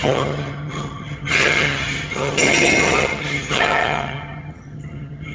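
A man breathing hard under load, about four forceful, noisy exhalations in a row, while holding two 28 kg kettlebells in the rack during a long-cycle set; the third breath is the loudest.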